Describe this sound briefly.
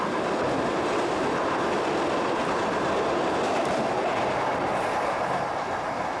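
Toyo Rapid Railway 2000 series electric train running at speed, heard from inside its lead car: a steady running noise of wheels on rail with a few faint steady tones.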